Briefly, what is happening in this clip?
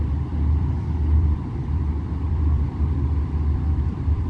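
Diesel-hauled passenger train pulling away from the station, a low, uneven rumble as it moves off down the track.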